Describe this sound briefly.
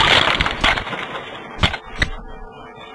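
Car crash recorded by a dashcam: a run of knocks.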